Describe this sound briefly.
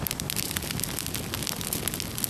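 Wood and brush fire burning, crackling and popping throughout over a low rumble.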